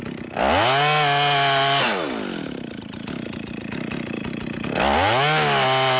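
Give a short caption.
Chainsaw sawing into a standing tree to make the undercut.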